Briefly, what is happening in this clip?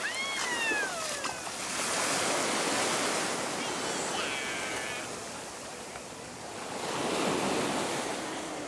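Sea surf washing onto a sandy beach.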